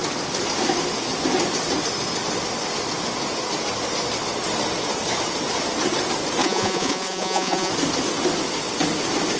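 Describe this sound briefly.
Bottle conveyor running: the slat chain and geared motor drive make a steady mechanical rattle, with an irregular clatter of small plastic bottles knocking against each other and the guide rails. A thin high steady tone runs underneath.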